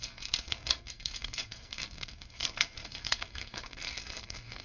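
Foil trading-card booster pack crinkling and crackling in the hands as it is opened, a dense run of small crisp crackles.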